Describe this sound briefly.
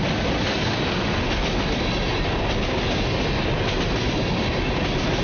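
Freight train of steel coal gondolas and hoppers rolling past: steel wheels clicking over the rail joints in a steady clickety-clack, with a continuous loud rumble and rattle of the cars.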